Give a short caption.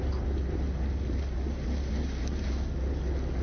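Steady low rumble of the party boat's engine running at anchor, with wind buffeting the microphone.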